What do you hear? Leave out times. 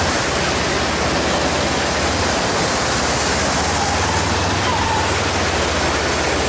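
Mountain river rushing over rocky rapids, a steady, loud, even roar of white water.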